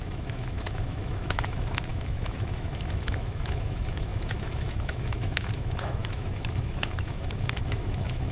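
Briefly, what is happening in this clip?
Fireplace fire crackling, with scattered sharp pops over a steady low rumble.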